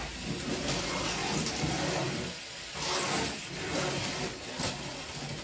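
Lego combat robots' small electric drive motors and gears whirring in bursts as the two robots shove against each other, with brief pauses between pushes and a few sharp clicks.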